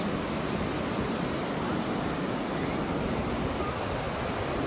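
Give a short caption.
Surf washing in along the shore: a steady rush of breaking waves, with wind rumbling on the microphone.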